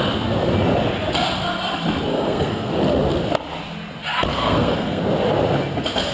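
Skateboard wheels rolling on a wooden bowl, a steady rumble, with a sharp clack about a second in. The rolling drops away for about a second while the board is in the air, then a knock as it lands back on the wall.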